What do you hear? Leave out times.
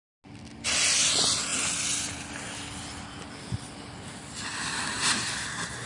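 Great Grizzly Ruby Red multi-tube consumer firework going off.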